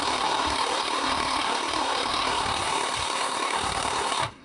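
Cordless battery hedge trimmer running with no load, its blades moving back and forth very fast with a steady buzz. It starts suddenly and cuts off after about four and a half seconds.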